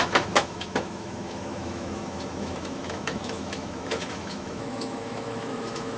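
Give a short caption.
Plastic food-dehydrator trays knocking and clattering now and then as they are handled and stacked, over a steady machine hum.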